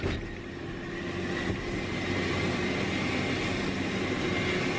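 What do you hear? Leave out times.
Mitsubishi Fighter truck's turbocharged diesel engine running under way, heard from inside the cab: a steady drone with a thin, high turbo whistle that drifts up and down with the throttle.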